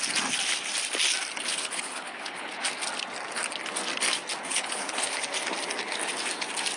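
Footsteps of a chihuahua and the person walking it on dry fallen leaves: irregular crunching and rustling crackles.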